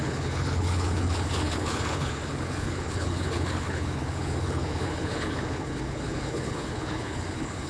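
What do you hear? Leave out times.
Heavy freight train running past: the low drone of Aurizon 2300 class diesel locomotives fading steadily as they pull away, over the rumble of loaded coal wagons rolling on the rails.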